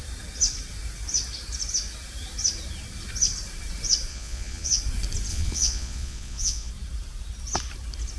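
A small bird repeating a short, high call note a little more than once a second, over a low rumble of wind on the microphone.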